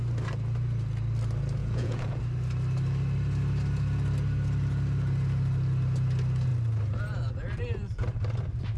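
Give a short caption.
Engine of a Polaris 500 Crew side-by-side running as it drives along a wooded trail, a steady low drone that steps up and down in pitch a few times with the throttle.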